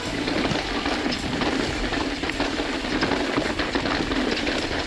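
Mountain bike rolling fast along a dirt singletrack: steady tyre noise on the dirt with a continuous rattle of small clicks and knocks from the chain and frame over bumps.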